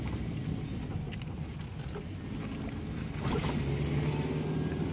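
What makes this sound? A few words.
car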